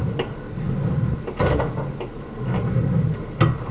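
Sewer inspection camera push cable being fed down a drain line: a low, uneven rumble with scattered clicks and knocks, the sharpest about one and a half seconds in and again near the end.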